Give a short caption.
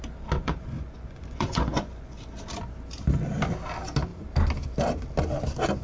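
Plastic Apimaye Pro beehive frame being pried apart with a metal hive tool: a string of irregular sharp clicks and snaps as the clipped-together halves pop open, with light scraping of the tool on the plastic between them.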